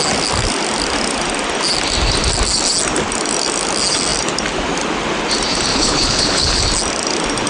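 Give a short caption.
Shimano Sephia Ci4+ spinning reel ticking and whirring in short spells while a hooked chub is played, over the steady rush of river current.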